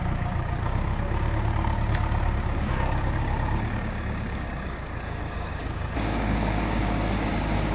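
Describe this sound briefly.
JCB 3DX backhoe loader's diesel engine running.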